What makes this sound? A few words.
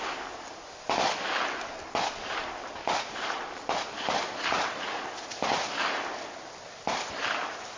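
people talking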